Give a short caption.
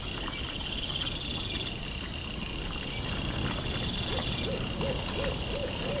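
Crickets chirping in a steady run of repeated pulsed trills.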